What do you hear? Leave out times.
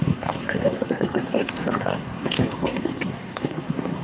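Close-miked chewing of chocolate Oreo cream cake: irregular wet smacks and clicks of the mouth.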